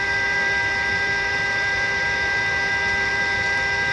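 R48-1800A 48 V rectifier power module switched on, its cooling fan running with a steady whir that carries several fixed high tones.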